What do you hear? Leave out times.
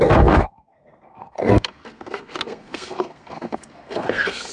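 Scraping and rubbing of plastic console trim being worked at by hand.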